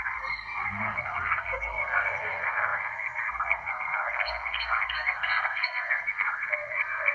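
Dense frog chorus, a steady unbroken din of many overlapping calls. About four and a half seconds in, a nightingale gives a short phrase of about five quick repeated high notes over it.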